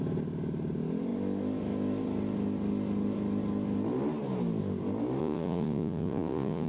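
Honda Beat scooter engine, built to 125cc spec, running through an aftermarket Tsukigi VND-type racing exhaust. It holds raised revs for about four seconds, then the throttle is blipped up and down several times.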